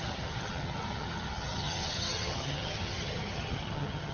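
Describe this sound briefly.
Road bicycles riding past one after another, their tyres hissing on the tarmac.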